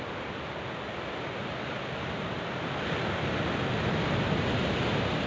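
Sea surf washing against rocks, with wind on the microphone; the wash grows louder about halfway through.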